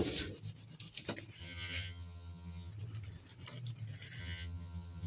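A cricket chirping steadily in a fast, even pulse, high-pitched. Just after the start comes a single metallic knock of the steel ladle against the aluminium karahi, with faint scrapes of the ladle after it.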